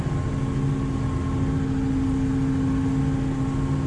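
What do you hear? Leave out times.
Combine harvester's diesel engine running steadily, with a constant droning tone over a low, uneven rumble and a few faint clicks.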